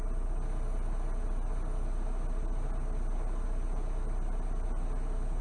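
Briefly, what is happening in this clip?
Semi truck's diesel engine idling steadily, heard from inside the cab.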